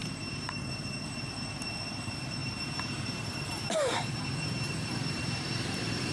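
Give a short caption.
Two short calls from long-tailed macaques, each sliding in pitch.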